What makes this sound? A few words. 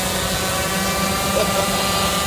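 drone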